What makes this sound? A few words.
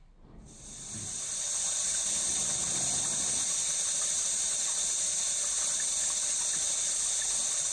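tap water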